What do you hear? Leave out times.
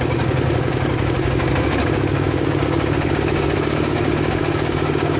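Engine-driven homemade circular sawmill running steadily as its blade rips a slab of very hard timber.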